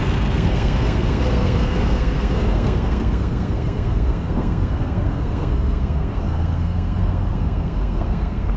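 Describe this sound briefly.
City street ambience: steady road traffic noise with a deep low rumble.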